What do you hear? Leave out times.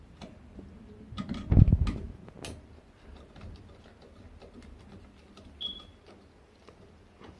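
Scattered small clicks and taps of hands and a screwdriver working wires onto the terminal screws of a 120 V/24 V HVAC step-down transformer.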